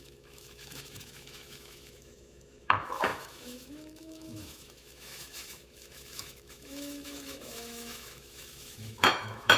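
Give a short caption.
Hands in thin plastic disposable gloves crinkling and rustling while pressing chicken into breadcrumbs.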